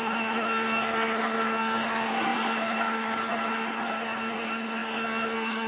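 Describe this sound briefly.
Garden Gear 1800 W electric push leaf vacuum running steadily in vacuum mode, sucking straw up off artificial grass. Its motor keeps up a steady hum and whine over a dense rush of air.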